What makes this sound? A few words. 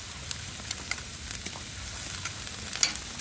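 frying pan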